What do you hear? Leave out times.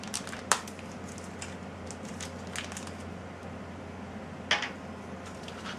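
Small parts being handled out of plastic bags on a wooden workbench: scattered crinkles of a plastic bag and light clicks of a small metal nut set down on the desk, over a steady low hum.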